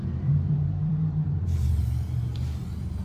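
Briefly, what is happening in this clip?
Low engine rumble of a motor vehicle, its pitch wavering.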